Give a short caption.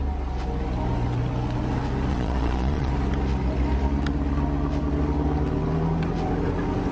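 Land Rover Discovery 1's V8 engine running steadily as the 4WD drives a gravel and bush track.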